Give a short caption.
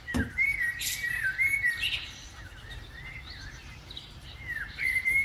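Eurasian blackbird singing.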